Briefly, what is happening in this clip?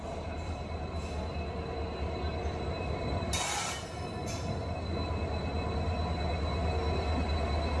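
Indian Railways WDP4D diesel-electric locomotive, with its EMD 16-cylinder two-stroke engine, running slowly along the platform with a deep steady rumble and a steady high-pitched whine.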